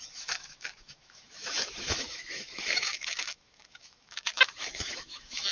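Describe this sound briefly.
Clothing rubbing over a body-worn camera's microphone, with rustling and steps through dry grass and the knock of hand tools being handled.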